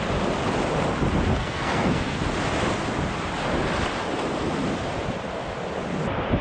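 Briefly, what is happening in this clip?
Whitewater rapid rushing and crashing around a kayak as its bow punches through breaking waves, with spray splashing close to the microphone and wind noise on it.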